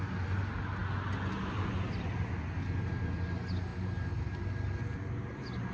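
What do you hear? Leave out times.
A steady low engine hum.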